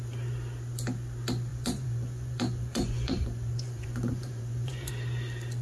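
Lock pick clicking against the pins of a century-old Yale & Towne push padlock as the pins are reset: about seven sharp metallic ticks at uneven spacing in the first few seconds, over a steady low hum.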